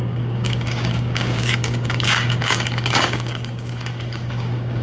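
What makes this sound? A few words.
card pack wrapper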